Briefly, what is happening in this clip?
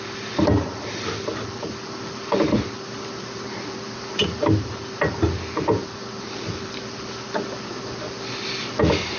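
A drill bit boring into metal, with irregular clicks, ticks and short scrapes as it bites and chatters in the hole. A faint steady hum runs underneath.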